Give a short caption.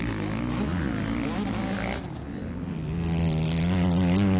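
Dirt bike engine revving noise.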